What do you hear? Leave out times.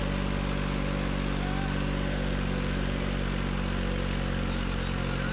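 New Holland 3630 Plus tractor's three-cylinder diesel engine running steadily at an even speed, pulling two disc harrows.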